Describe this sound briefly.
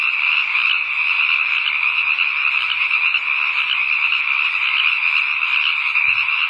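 Dense, steady chorus of many frogs calling at once, with no break.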